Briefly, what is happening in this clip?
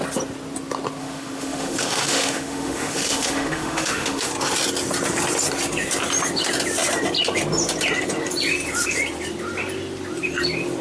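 Car interior with the engine running at a steady low hum.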